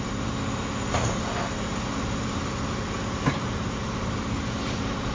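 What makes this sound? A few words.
impact wrench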